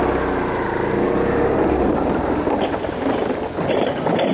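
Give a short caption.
Adventure motorcycle picking its way down a steep rocky drop.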